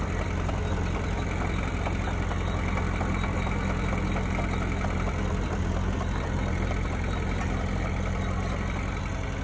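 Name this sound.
bulldozer engine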